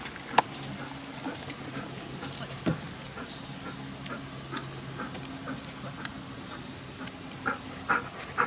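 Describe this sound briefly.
Steady, high-pitched chirring of an insect chorus, with scattered light knocks and clicks.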